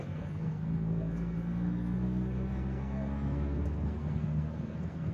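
Maruti Gypsy's engine running at a steady pace while the jeep drives along, heard from on board with road noise.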